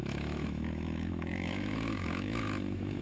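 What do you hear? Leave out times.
Race quad's single-cylinder four-stroke engine at racing speed, repeatedly revving up and dropping back through gear changes and off the throttle. Wind rushes over the helmet-camera microphone.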